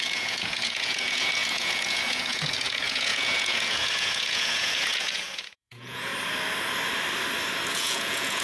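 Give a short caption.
Household vacuum cleaner running and sucking up crunchy debris: crackling and rattling over a steady motor whine.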